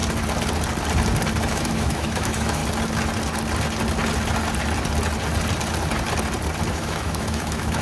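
Boat engine running steadily as a low hum, under a loud, constant hiss.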